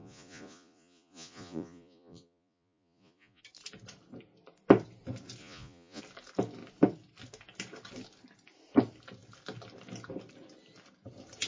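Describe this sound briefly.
Slime being kneaded and squeezed by hand as a white cream is worked into it: irregular wet squelches and sticky pops.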